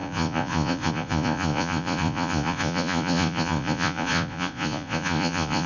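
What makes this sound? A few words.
spokeshave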